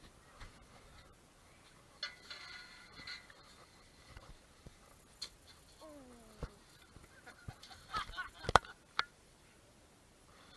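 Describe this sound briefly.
Scattered knocks and rattles as a nurse shark is hauled up in a metal-hooped drop net and set down on a concrete pier.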